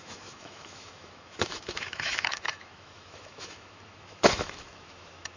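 Rustling and clicking of things being handled, with one loud sharp knock a little past halfway.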